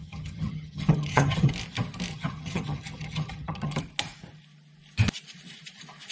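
Ratchet and socket winding out a rear brake caliper carrier bolt: a run of irregular metal clicks and clinks. One sharp knock comes about five seconds in.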